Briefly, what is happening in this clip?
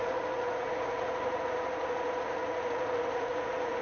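Belt-driven test rig running steadily: a three-phase electric motor spinning a Mecc Alte 6.5 kVA two-pole generator head at 3000 RPM, with a constant whine over a mechanical hum. The generator is self-excited and lighting a bulb.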